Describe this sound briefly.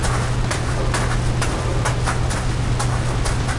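Rapid, irregular plastic clicking as a Gigaminx puzzle's layers are turned, mixed with soft catches of juggling balls, over a steady low hum.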